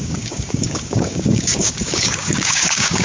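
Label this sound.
muddy water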